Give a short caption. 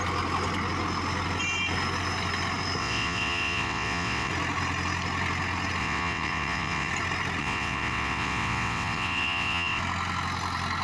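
Mahindra Arjun Ultra 555 DI tractor's four-cylinder diesel engine running steadily under load while pulling a rotary tiller through dry soil.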